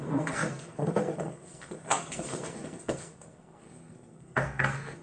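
Scattered light knocks and clatter of a microwave oven being handled and set in place, with a quieter pause about three and a half seconds in.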